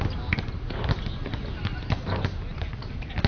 Ln., Sec., Zhongshan N. Rd., 淡水區正德里 - Next to the basketball court
Next to the basketball court, Traffic Sound